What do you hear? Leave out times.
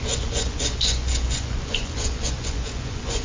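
Frank Shaving double-edge safety razor scraping stubble on the neck and jaw in runs of short strokes, each a quick crisp rasp. It is a touch-up pass over skin left wet and slippery rather than re-lathered.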